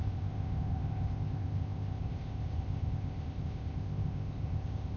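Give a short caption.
Engine of a small abra water taxi running steadily under way: a deep rumble with a steady high hum over it, and the wash of water along the hull.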